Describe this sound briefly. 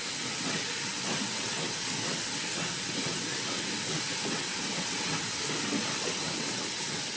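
GWR 8750 Class 0-6-0 pannier tank 4612 working a train, heard from the carriage right behind it: a steady, loud hiss of steam.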